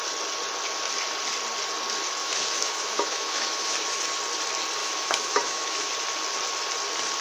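Curly endive sizzling gently in a stainless-steel frying pan as it is stirred with a wooden spoon, with three short knocks of the spoon against the pan, one about two and a half seconds in and two close together about five seconds in.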